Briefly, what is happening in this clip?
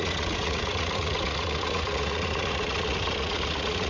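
Scania R tractor unit's inline diesel engine idling steadily, heard up close in the open engine bay with the cab tilted forward.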